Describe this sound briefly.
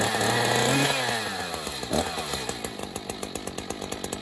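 Echo CS-590 Timberwolf two-stroke chainsaw being started from cold: rough sputtering pulls on the starter cord.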